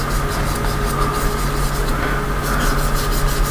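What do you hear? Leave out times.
A paintbrush scrubbing and stroking acrylic paint across the painting surface, heard as a soft, repeated scratchy rubbing.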